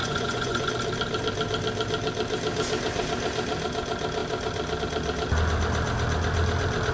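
Wiggers Stirling engine, a small German-made hot-air model engine, running steadily: a faint, quick, even ticking from its pistons and linkage as the flywheel turns. A low hum joins about five and a half seconds in.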